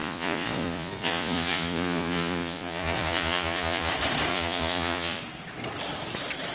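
Hightex double-needle heavy-duty upholstery sewing machine, with its large barrel shuttles, running and stitching thick fabric with heavy braided thread: a fast, even clatter of needle strokes over the motor's steady hum. It eases off briefly a little past halfway, then runs on.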